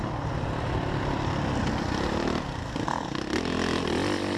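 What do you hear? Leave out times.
Motocross bike engine at full load, revving up and dropping back again and again, with brief dips where the throttle is shut off, heard from the rider's helmet camera.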